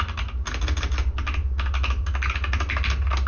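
Typing on a computer keyboard: a quick, uneven run of key clicks, with a steady low hum underneath.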